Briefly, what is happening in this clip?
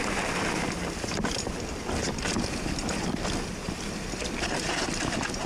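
Wind rushing over the microphone and a Boardman mountain bike's tyres running fast over a rough gravel and dirt path on a descent, with frequent sharp rattles and knocks from the bike over the bumps.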